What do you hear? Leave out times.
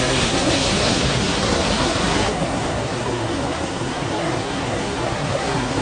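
Strong wind and sea surf: a steady rushing noise, with wind buffeting the microphone and waves breaking.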